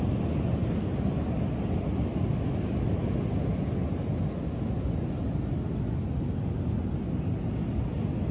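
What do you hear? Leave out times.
Ocean surf washing onto a sandy beach, a steady rush without pause, with wind rumbling on the microphone.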